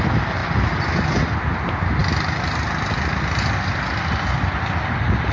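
Small go-kart engine running steadily as the kart drives round the track, mixed with wind rumbling on the microphone.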